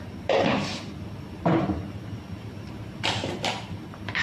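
About five short, sharp clacks and knocks as a glass seasoning jar, its plastic lid and a spoon are handled beside a cooking pot.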